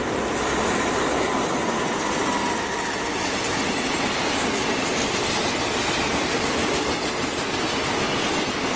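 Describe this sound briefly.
Freight train of crude-oil tank wagons rolling past at speed.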